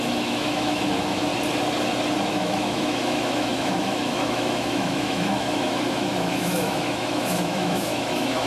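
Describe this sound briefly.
A 1993 Ransome 200P 20,000 lb welding positioner's power tilt drive running under load, its motor and gearing humming steadily as the table tilts.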